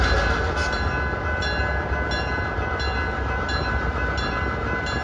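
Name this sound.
crossing bell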